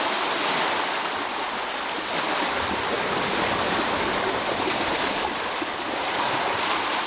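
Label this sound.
ocean waves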